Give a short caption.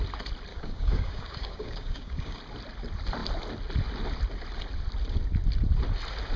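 Wind buffeting the microphone over water rushing and slapping along the hull of a Sunfish sailboat under sail, in uneven gusts and splashes.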